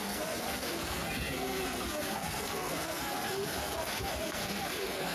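Ornamental fountain jets splashing into a stone pool: a steady rush of falling water, with a crowd chattering around it.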